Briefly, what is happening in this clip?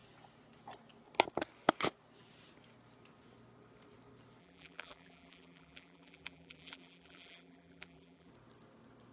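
A cat eating wet cat food from a bowl: close chewing and biting sounds.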